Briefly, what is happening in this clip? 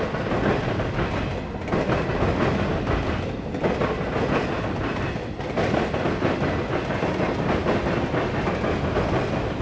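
A mixed freight train's boxcars rolling past close by. The steel wheels rumble steadily on the rails.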